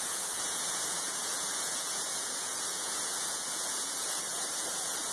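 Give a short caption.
Tall waterfall spilling down a steep rock face: a steady rush of falling water with a bright hiss, unchanging throughout.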